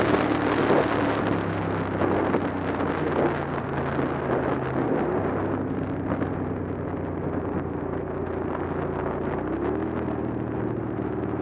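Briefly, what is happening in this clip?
Motorcycle engine running at riding speed.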